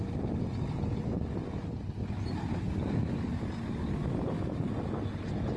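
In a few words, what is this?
dump truck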